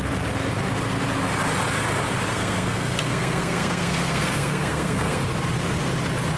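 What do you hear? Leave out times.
Steady riding noise from a Honda scooter moving slowly through city traffic: the engine and road noise are mixed with a dense, even rush, with no distinct events.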